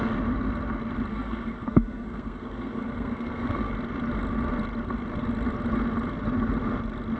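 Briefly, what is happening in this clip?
Yamaha Ténéré motorcycle engine running steadily on a dirt track, swelling and easing off a few times as the throttle changes. A few sharp knocks cut through it.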